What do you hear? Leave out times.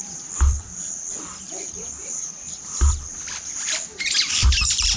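Outdoor dusk ambience: a steady high insect chirring with scattered bird chirps and calls.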